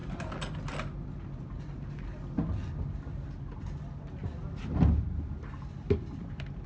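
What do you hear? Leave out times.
A metal spoon striking a block of ice, giving scattered sharp knocks.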